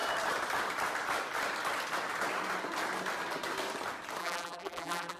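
A small crowd applauding, a dense patter of hand claps that dies away near the end.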